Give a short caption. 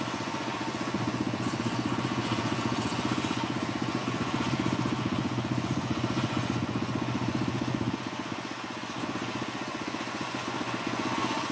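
Two 8060 combine harvesters running steadily while harvesting rice: a continuous, loud engine and machinery drone.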